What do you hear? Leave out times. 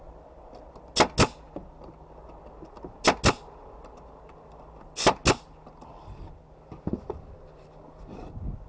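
Pneumatic nail gun firing nails into wooden boards.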